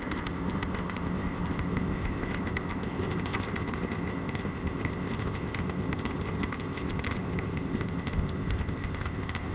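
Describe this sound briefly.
Motorcycle engine running at a steady cruise on a wet road, under a constant rush of wind and tyre spray, with a steady drone and a thin whine held throughout.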